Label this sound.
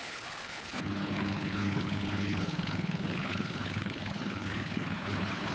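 helicopter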